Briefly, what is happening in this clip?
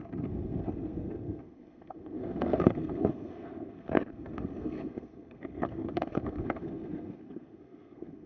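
Skis scraping and hissing through chopped-up, cut-up snow in a run of turns.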